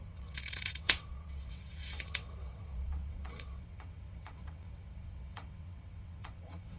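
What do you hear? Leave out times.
Soldering iron working on N-gauge model railway rails: scattered small clicks and taps of the tip and solder on the metal track.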